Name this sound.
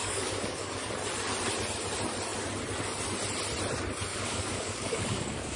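wind noise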